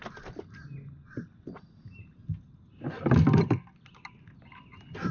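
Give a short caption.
Birds calling in short repeated calls.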